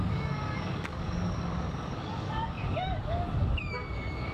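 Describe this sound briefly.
A slow procession of cars and pickup trucks driving past close by, their engines rumbling steadily, with short horn toots along the way.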